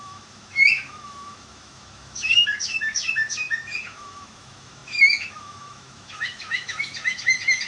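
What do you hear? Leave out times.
Cockatiel chirping and warbling.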